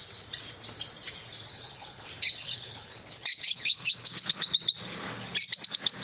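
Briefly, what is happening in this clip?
Rosy-faced (peach-faced) lovebirds chattering in several bursts of rapid, high chirps, with a steady low hum underneath.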